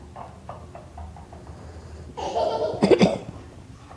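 A toddler's loud, shrill squeal lasting about a second, starting a little past halfway, after a few faint short sounds of play.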